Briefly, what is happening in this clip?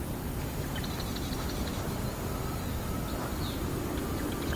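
Outdoor ambience on a reedy lake: birds chirping here and there, with two short buzzy trills, over a steady background hiss.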